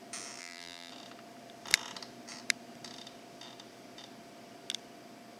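Small handling noises in a quiet room: a short rustle, then scattered sharp clicks and taps, the loudest about two seconds in and a quick double click near the end, over a faint steady hum.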